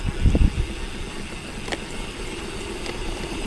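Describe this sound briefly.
Wind buffeting a handlebar-mounted action camera's microphone.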